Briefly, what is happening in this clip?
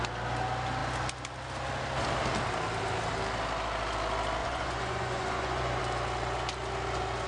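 Forestry tractor's diesel engine running under load as it pulls a loaded log trailer over rough forest ground, its pitch drifting as the load changes.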